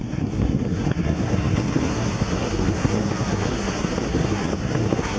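Wind buffeting the camera microphone with a steady rumble, over the wash of waves breaking on a beach.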